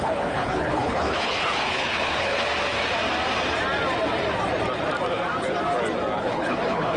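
Crowd chatter: many people talking at once, with no single voice standing out. A hiss comes in about a second in and fades out a little past the middle.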